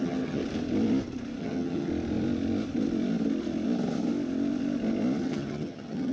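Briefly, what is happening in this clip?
KTM 250 dirt bike engine under hard riding, revving up and down in repeated bursts of throttle with short let-offs, with scattered knocks and clatter from the bike over rough ground.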